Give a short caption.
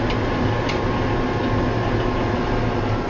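Tractor-drawn onion harvester running steadily in the field: an even engine drone with a low hum and steady whining tones over it.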